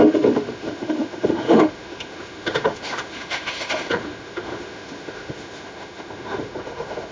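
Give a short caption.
Paintbrush scrubbing paint onto a small wooden model boat hull.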